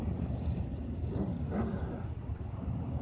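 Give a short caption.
A pack of IMCA Modified dirt-track race cars' V8 engines running together at low speed behind the pace truck: a steady, low drone.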